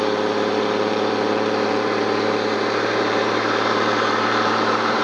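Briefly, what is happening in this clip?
A 1958 Kenworth logging truck's Cummins 220 diesel labouring uphill under a full load of logs, with a deep, open exhaust note through a four-inch pipe and a gutted muffler.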